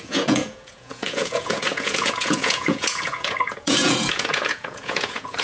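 Frozen pompano in plastic bags being handled and shifted in a stainless-steel sink: irregular knocks and clatter of the hard frozen fish against the metal, with plastic wrapping crinkling, loudest in a burst of rustling about three and a half seconds in.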